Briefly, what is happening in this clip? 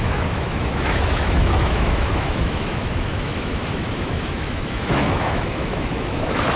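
Thunderstorm: heavy rain hissing steadily, broken by several claps of thunder.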